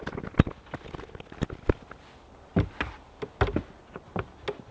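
Wooden floor panel being set down and shifted onto concrete blocks, then walked on: a dozen or so irregular knocks and thuds of wood on concrete and boots on the plywood deck.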